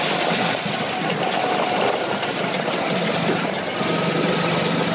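Go-kart's small engine running steadily while the kart drives along, a continuous low hum under a noisy wash.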